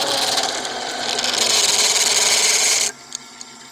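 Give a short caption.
A hand-held tool pressed into the grooves of a small wooden top spinning on a wood lathe, burnishing them by friction.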